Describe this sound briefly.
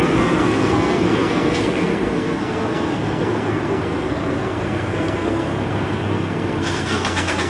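A lorry drives past on the street.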